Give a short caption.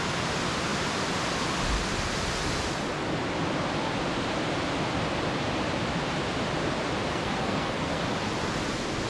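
Steady rushing of Amicalola Falls' cascading water.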